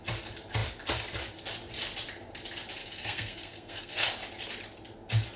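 Foil trading-card pack wrapper crinkling and rustling as gloved hands open it and handle the cards, with irregular clicks and a few soft low knocks.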